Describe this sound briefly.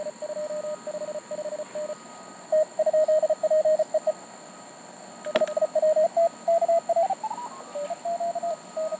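Morse code (CW) tones from a Mountain Topper MTR4B QRP transceiver: a single pitch keyed on and off in quick dots and dashes as contest stations trade call signs, names and member numbers. Some stretches of code come through strong and others weaker.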